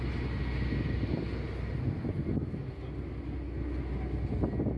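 Engine of a passenger excursion boat running steadily under way: a constant low drone under a steady rushing noise.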